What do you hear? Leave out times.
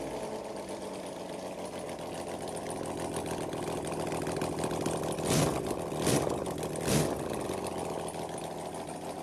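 Custom 1396cc six-cylinder engine, built from a 1975 Kawasaki Z1 four with a 120-degree crank for even firing, running on a bench with no exhaust headers fitted. It idles and is blipped.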